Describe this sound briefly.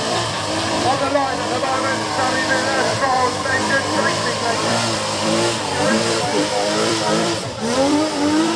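Mk1 Jaguar racing saloon doing a rolling burnout, its straight-six engine revving hard with the rear wheels spinning.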